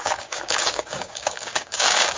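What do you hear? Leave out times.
Gift-wrapping paper crinkling, rustling and tearing as a present is unwrapped by hand.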